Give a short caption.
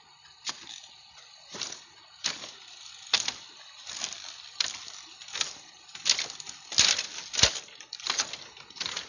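Footsteps crossing a loose, broken bamboo-slat footbridge.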